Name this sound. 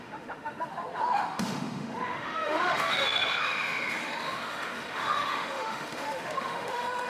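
volleyball crowd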